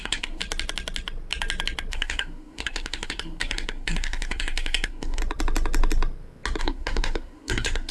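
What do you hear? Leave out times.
Typing on a JKDK Shark60 mechanical keyboard fitted with TTC Gold Pink 37g linear switches and GMK Merlin keycaps: quick runs of key presses.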